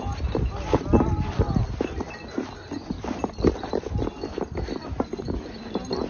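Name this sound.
wind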